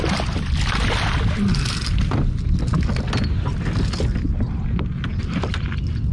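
Wind buffeting the microphone in a steady low rumble, with a splashing burst from about half a second to two seconds in as a hooked smallmouth bass thrashes at the surface beside the kayak. A few sharp knocks follow.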